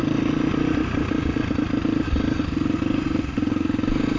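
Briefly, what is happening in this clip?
Dirt bike engine running steadily as the bike is ridden over loose dirt, heard close up from the bike itself.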